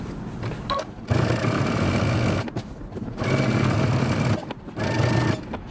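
Domestic sewing machine edge-stitching a pocket onto a dress, running in three short bursts with brief stops between.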